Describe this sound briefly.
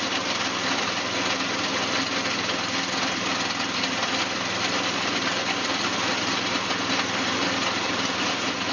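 Brand-new Predator 212cc single-cylinder OHV engine (a Honda clone) running steadily on a snowblower, just started on the first pull and not yet broken in.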